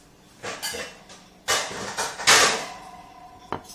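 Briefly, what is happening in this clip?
Hands working at a plate with utensils: irregular clinks, taps and light knocks of dishware.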